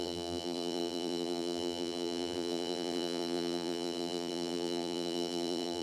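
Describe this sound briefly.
Steady whirring of a funicular's steel haul cable running over the pulleys between the rails.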